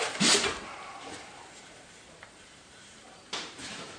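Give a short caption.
Plastic wrapping crinkling and rustling while a pillar drill is unpacked from its box, with scattered knocks of the cast-iron parts and packing.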